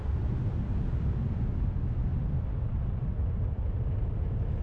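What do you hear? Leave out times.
Steady wind rushing over the microphone with road and engine noise from a motorcycle riding at speed, heaviest in the low end and unbroken throughout.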